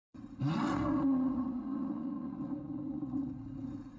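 A car engine revving once: the pitch climbs sharply about half a second in, then sinks slowly as the revs fall away. A brief hiss comes with the climb.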